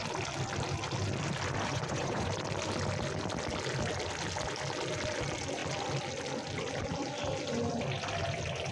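Chicken karahi masala bubbling and sizzling in a karahi on high flame: a steady crackle of thick gravy and oil popping as the masala is fried down (bhuna) until it is ready.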